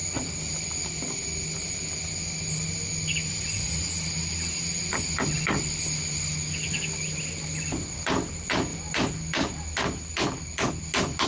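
Hammer blows: two knocks about five seconds in, then a run of eight even strikes at about two and a half a second. Insects chirr steadily underneath.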